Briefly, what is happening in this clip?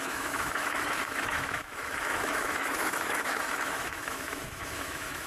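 Mountain bike rolling over a rocky dirt trail: tyres crunching on loose gravel and stones, with a constant rattle and knocking from the bike and the handlebar-mounted camera over the bumps.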